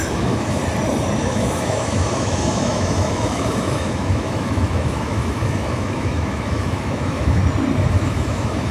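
Steady low rush of distant ocean surf, with a brief high-pitched cry right at the start.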